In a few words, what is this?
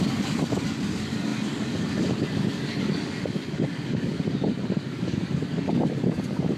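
freight train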